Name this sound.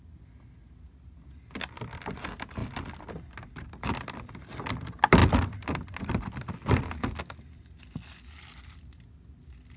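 plastic packaging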